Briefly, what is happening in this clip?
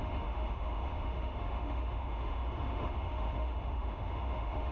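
Motorcycle engine running steadily, with a heavy low rumble and no pauses or gear changes that stand out.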